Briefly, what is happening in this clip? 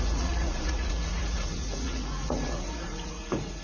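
Onion and ginger-garlic paste with ground spices sizzling in oil while a wooden spoon stirs it around the pot.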